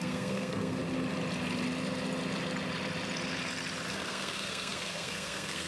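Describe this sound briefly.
Cat 335 excavator's diesel engine running steadily under working load, with the hydraulics whining in rising and falling glides as the machine moves.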